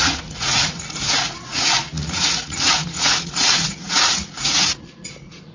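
A hand mixing dry, crisp bhel of crushed fried kurdai in a steel bowl: crunching and rustling in rhythmic strokes, about two or three a second, stopping about four and a half seconds in.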